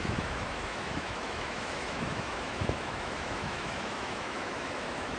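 Steady wind noise rushing over the microphone on a moving chairlift, with a faint knock about two and a half seconds in.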